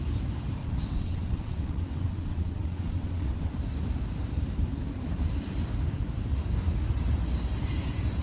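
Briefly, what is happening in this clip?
Freight train of enclosed autorack cars rolling past, with a steady low rumble of wheels on rail.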